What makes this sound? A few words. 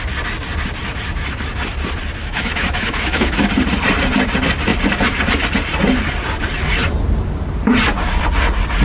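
rag rubbing wood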